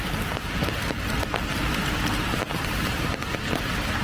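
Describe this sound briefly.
Light rain falling, with drops tapping irregularly on an umbrella overhead over a steady patter, and a low rumble underneath.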